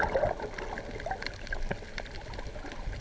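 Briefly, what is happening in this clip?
Water sloshing and gurgling around a GoPro Hero 3 Black held underwater, heard muffled through its waterproof housing, with scattered sharp clicks.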